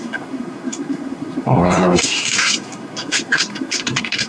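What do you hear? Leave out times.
Hands handling a plastic Icy Dock SSD adapter case: scattered clicks and scratches of fingers and the case's plastic parts as it is turned over and its lid pressed.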